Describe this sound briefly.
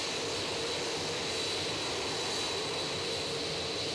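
F-35A Lightning II fighter jet engine running on the runway: a steady roar with a high whine that fades as the jet moves off.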